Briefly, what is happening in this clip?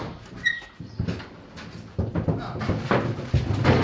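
Steel-barred stall gates clanking, rattling and knocking as they are handled and opened.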